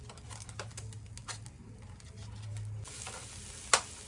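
Meat sizzling on a small tabletop grill plate, with scattered crackles. About three seconds in, the sizzle turns to a fuller hiss as raw beef slices lie on the plate, and a sharp tap about a second later is the loudest sound.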